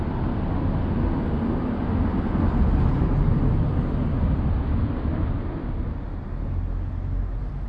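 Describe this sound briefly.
Road traffic on a narrow town street.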